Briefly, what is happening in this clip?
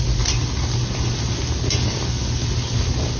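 Picanha steaks sizzling on a grate over an open almond-wood fire, a steady hiss with frequent sharp crackles and pops.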